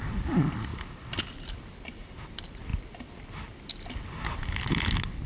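Spent brass rifle cartridge cases being picked up from grass and dropped into a cloth ball cap: scattered light clicks and clinks over rustling, with one louder clatter near the end.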